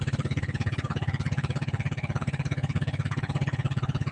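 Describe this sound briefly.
Small engine of a motorized outrigger fishing boat (bangka) running steadily at cruising speed under way.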